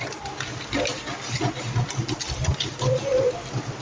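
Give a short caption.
Scissors snipping through a paper pattern, a string of faint, irregular snips and paper crackles.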